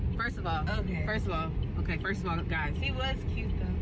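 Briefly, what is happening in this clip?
A woman talking over the steady low rumble of road and engine noise inside a moving car's cabin.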